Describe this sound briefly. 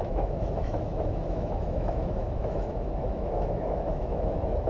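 Durango & Silverton narrow-gauge passenger train rolling along the track, heard from aboard.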